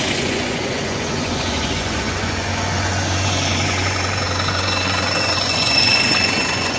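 Engines of a convoy of small vans and an SUV driving past: a steady engine rumble with a low hum, and a faint high whine briefly joining around five to six seconds in.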